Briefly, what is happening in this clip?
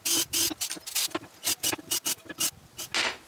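Cordless drill run in short trigger bursts, boring holes into pine boards.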